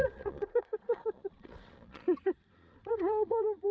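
A person's voice talking in short, quick bursts; no machine or trail sound stands out.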